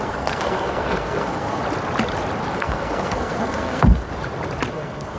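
Canoe being paddled with a wooden otter tail paddle through fast river water: a steady rush of moving water, with a few light clicks and one sharp knock about two-thirds of the way in.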